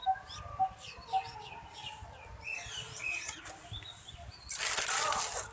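Small birds chirping, with a short tone repeating about twice a second during the first second and a half. Near the end comes a loud rustle lasting about a second, then a sharp click.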